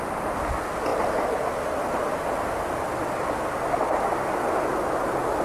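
Class 165 Turbo diesel multiple unit running away into the distance, a steady even noise of engine and wheels. There is a brief click about three and a half seconds in.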